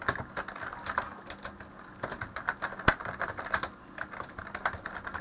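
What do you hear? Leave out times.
Computer keyboard typing in irregular runs of rapid keystrokes, with a few louder single key strikes scattered through.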